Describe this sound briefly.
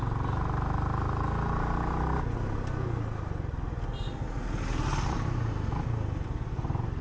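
Yamaha R15 V3 sport bike's 155 cc single-cylinder engine running at a steady cruise, heard from the rider's seat, with road noise.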